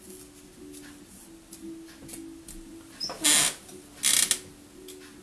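Paintbrush dabbing lightly on a canvas, a faint tap about every half second. Two short rushing noises a little over halfway in.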